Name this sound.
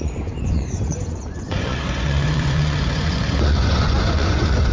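traffic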